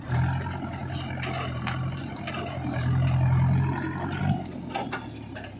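Mahindra 475 DI tractor's diesel engine running as it pulls a loaded trolley of earth away, with scattered knocks and rattles; the engine note drops off about four and a half seconds in.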